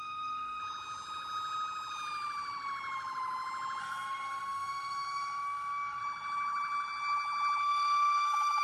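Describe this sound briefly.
Fire engine's siren wailing in slow rising and falling sweeps.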